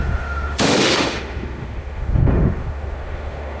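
A single .270 rifle shot, a 150-grain Prvi Partizan soft-point round, about a second in: one sharp crack with a short fading tail. A much fainter thump follows about two and a half seconds in.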